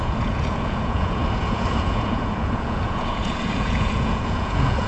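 Steady wind buffeting the microphone, with a low rumble, over choppy lagoon water lapping around the wader.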